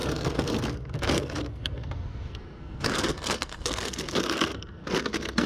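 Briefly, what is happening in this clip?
Plastic bags of chips and snack packages crinkling and rustling as they are handled and set on shelves, with scattered knocks.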